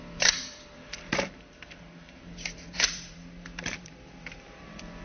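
The nail magazines ('chambers') of pneumatic nail guns being snapped shut one after another: a series of sharp mechanical clicks, four loud and several fainter, irregularly spaced, over a low steady hum.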